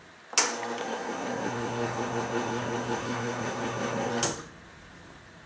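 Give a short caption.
Brasilia Portofino single-group espresso machine running its pump with a steady hum while it pushes water through the group head.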